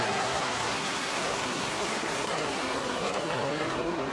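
A steady, rushing roar from six US Navy F/A-18 Hornet jets flying overhead in formation.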